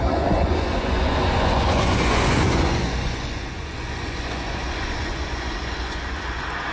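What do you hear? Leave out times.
A small yellow rail maintenance vehicle passes on the track.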